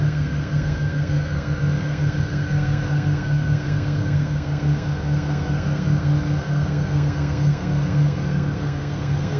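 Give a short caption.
Motorboat engine running steadily at speed, with a constant drone.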